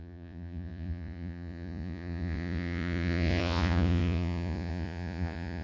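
An engine passing by: its noise swells to its loudest about four seconds in and then fades, over a steady low rumble.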